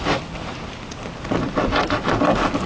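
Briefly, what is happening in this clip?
A knife filleting smallmouth bass on an overturned canoe hull: irregular slicing and scraping strokes against the hull, some in quick runs, with a campfire crackling.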